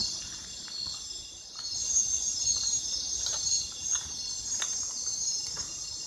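A chorus of night-calling insects, a steady high-pitched trilling, with a few faint clicks and rustles scattered through it.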